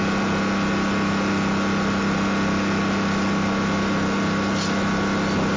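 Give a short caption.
Circular sawmill running: the big circular head saw and its power drive give a steady droning hum under a hiss.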